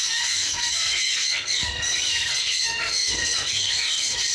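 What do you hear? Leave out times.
A flock of budgerigars chattering: many quick, high chirps and warbles overlapping without a break.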